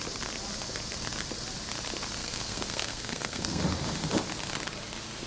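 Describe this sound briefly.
A small Lesli Transformers firework burning on the ground: a fountain hissing with dense fine crackling that slowly fades.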